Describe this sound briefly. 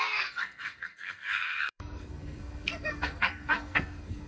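A person laughing in several bursts.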